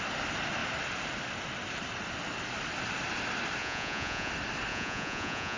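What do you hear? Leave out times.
Small lake waves breaking and washing up the sand shore, a steady rush of surf.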